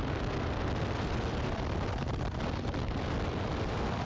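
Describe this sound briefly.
Honda CRF450RL's 450 cc single-cylinder four-stroke engine pulling hard at speed.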